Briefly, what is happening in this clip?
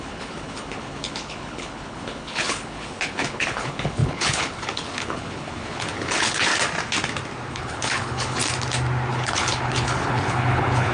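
Plastic and paper packaging crinkling and rustling as it is handled, heard as scattered sharp clicks and crackles.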